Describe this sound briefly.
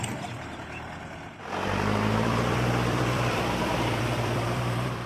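Mahindra Arjun Novo 605 DI tractor's diesel engine running steadily at a constant pitch while the tractor works a field and muddy rice paddy.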